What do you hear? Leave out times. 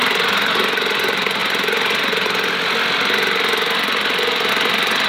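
British Seagull 40 Plus single-cylinder two-stroke outboard motor running steadily in a bin of water, its propeller churning the water.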